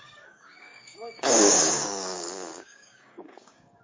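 A loud, rasping, buzzing noise with a wavering pitch, starting about one and a half seconds in and lasting about a second and a half before fading out.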